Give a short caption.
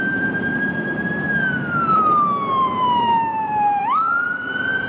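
Fire engine siren on a repeating wail.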